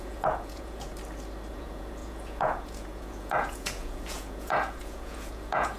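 Chef's knife slicing down through a block of tofu and knocking on a wooden cutting board: five sharp taps, unevenly spaced about a second apart.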